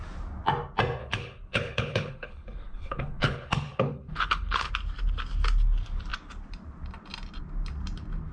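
A quick run of sharp metallic clinks and knocks, thickest in the first half and thinning to lighter ticks, as metal parts of a Bridgeport milling machine's head are handled and seated against its aluminium cover plate during reassembly.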